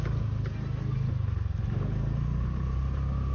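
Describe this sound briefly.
TVS Ntorq 125 scooter's single-cylinder engine running at low riding speed: a steady low rumble with a faint whine above it.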